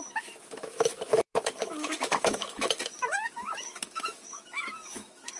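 Clicks and knocks of a power cord and plug being handled around computer cases. Short squeaky sounds that slide up and down in pitch come in between about three and five seconds in.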